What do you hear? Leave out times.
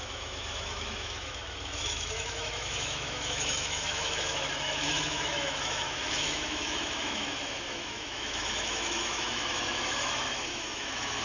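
Heavy logging truck's engine running hard with a steady low rumble as the fully loaded truck fails to climb a muddy slope.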